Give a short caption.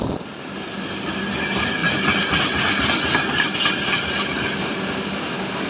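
A long freight train of covered steel-coil wagons rolling past at speed: a steady rumble of wheels on rail with clickety-clack and some ringing from the wheels.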